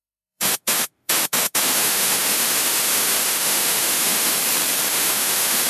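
Air hissing like bagged air-ride suspension airing up to lift a lowered mini truck: five quick short bursts, then a steady hiss.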